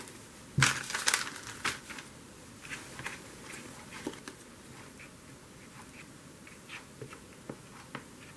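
Paper and cardstock being handled and pressed down during gluing: a louder burst of rustling and crinkling about half a second in, then faint scattered rustles and small taps.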